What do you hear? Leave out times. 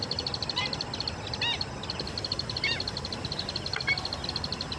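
Wetland ambience.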